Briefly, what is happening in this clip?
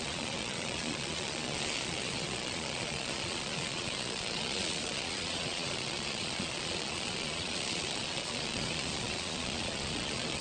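Muddy flash-flood water rushing in a steady, unbroken noise.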